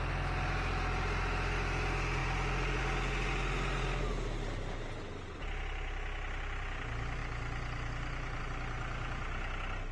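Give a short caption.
New Holland utility tractor's diesel engine running steadily as the tractor drives, its note shifting a few times.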